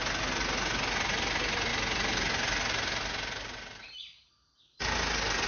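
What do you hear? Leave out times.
Engine running with a dense, steady noise.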